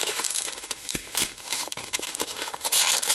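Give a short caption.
Cardboard and paper blind-box packaging of a Minecraft mini-figure being opened by hand.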